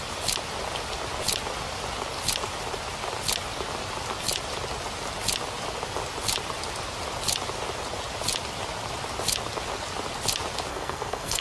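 A clock ticking steadily, one sharp tick each second, over a steady hiss.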